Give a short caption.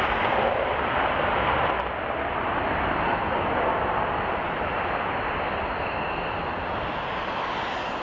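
Lockheed Martin F-35A Lightning II's single Pratt & Whitney F135 turbofan in afterburner on the takeoff roll and climb-out.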